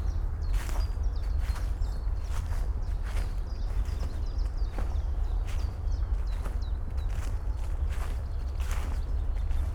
Borschemich, Erkelenz, Alter Kirchweg - slow walk
Borschemich, half abandoned village, slow walk along Alter Kirchweg, trying to approach the howling dog.
(tech: SD702, DPA4060)
Erkelenz, Germany, 3 April, 14:00